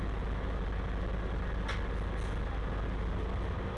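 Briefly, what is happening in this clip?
City transit bus running, heard from inside the passenger cabin.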